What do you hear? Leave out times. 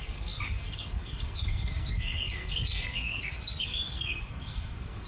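Woodland birdsong.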